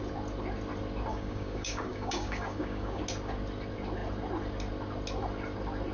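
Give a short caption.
Metal kitchen tongs clinking against a glass jar and a stainless steel bowl while mango slices are packed in: a handful of short, sharp clinks spread out, over a steady low background hum.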